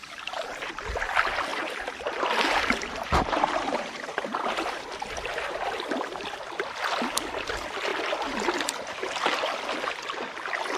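Creek water sloshing and splashing unevenly around the legs of someone wading through a rainforest creek, with scattered small splashes and clicks.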